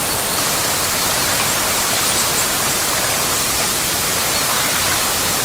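Steady outdoor ambience: an even rushing noise of wind and the sea along a rocky shore, with no distinct events standing out.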